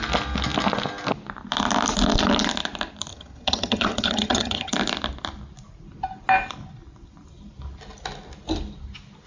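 Thick hot berry purée poured from a saucepan into a glass bowl of whipped cream mixture, with loud wet splattering and glopping in two spells. About six seconds in there is one sharp clink on the glass, followed by a few faint taps.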